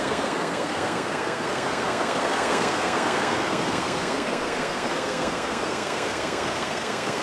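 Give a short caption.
Ocean surf washing over a rocky shoreline, a steady rushing of waves.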